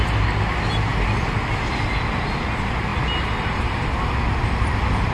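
Steady low rumble of road traffic on a city street, with no single vehicle standing out.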